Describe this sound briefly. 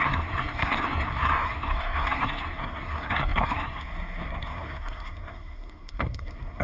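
Water rushing and splashing along the bow of a Carbonology Atom surf ski running through small waves, with a low rumble of wind on the microphone.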